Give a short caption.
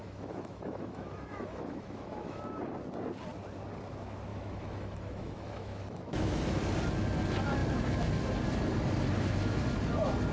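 A boat's engine runs with wind buffeting the microphone, a steady low hum under a noisy rush.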